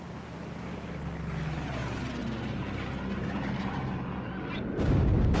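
Propeller aircraft engines droning steadily and growing louder, then a deep, loud explosion rumble a little after four and a half seconds in, as of a bomb blast in an air raid.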